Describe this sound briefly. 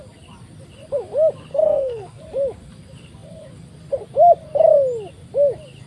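Spotted dove cooing.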